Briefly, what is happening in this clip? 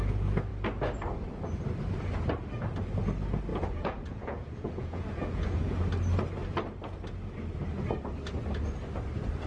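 Open-sided safari truck driving along a rough track: its engine runs as a steady low drone, with frequent irregular rattles and knocks from the vehicle as it bumps along.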